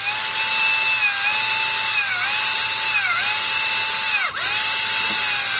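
Turnigy P2627L 4200kv brushless outrunner motor spinning at high speed with a steady high whine. Its pitch dips briefly about five times as the spinning rotor bell is gripped by hand, the deepest dip about three-quarters of the way through.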